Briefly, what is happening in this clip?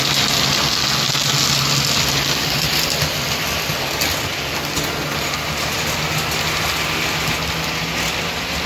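Model train running past close by: a low motor hum with the wheels rolling and clicking along the track.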